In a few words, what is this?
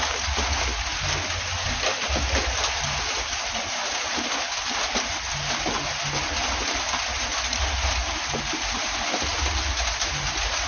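plastic packaging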